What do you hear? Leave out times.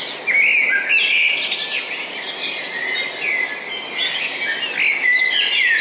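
A dense chorus of many small birds chirping and trilling at once, with overlapping short, quick calls.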